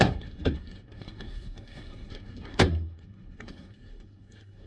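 Plastic door trim panel of a GM pickup being pried and pulled off the door: a few sharp knocks and clicks as its clips let go, the loudest about three seconds in, over a low steady hum.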